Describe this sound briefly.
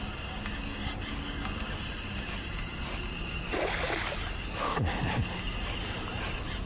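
Spinning reel being cranked at a steady pace to work a topwater lure, over quiet lakeside background.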